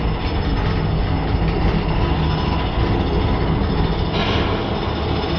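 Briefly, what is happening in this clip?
Steady mechanical rumble and hum of a cable car gondola riding along its cable.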